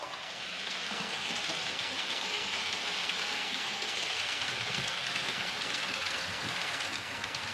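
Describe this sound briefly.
Model trains running on a layout.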